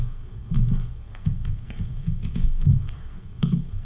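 Computer keyboard keystrokes: a run of irregular taps and clicks as a URL is edited.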